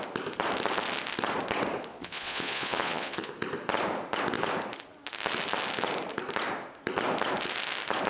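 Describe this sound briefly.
Fireworks going off in quick succession: rockets bursting with sharp bangs and dense crackling.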